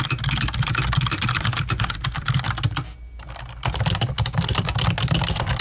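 Rapid typing on a black HHKB keyboard with Topre switches, which have a deeper "thock" sound, and on a tenkeyless mechanical keyboard with Cherry MX Brown switches. The typing comes in two runs of key strokes with a short pause about three seconds in.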